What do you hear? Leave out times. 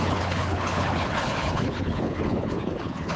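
Hampton Motorcycle Jump kiddie ride running: a steady clatter of many small clicks and rattles over a constant low hum.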